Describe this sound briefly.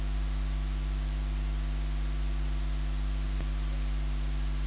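Steady electrical mains hum with several overtones, picked up on a computer's audio recording input, with a few faint clicks spread through it.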